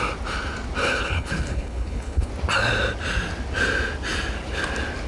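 Quick, heavy breaths, about two a second, in two runs: one at the start and another beginning about two and a half seconds in.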